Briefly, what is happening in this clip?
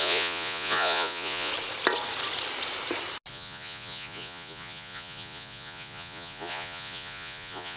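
Hot oil sizzling in a metal wok as fried spiders are stirred and turned with a metal slotted ladle, with scattered clinks and scrapes of the ladle on the wok.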